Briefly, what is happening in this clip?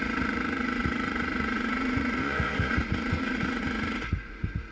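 ČZ two-stroke motocross motorcycle engine running steadily at low speed, close to the microphone.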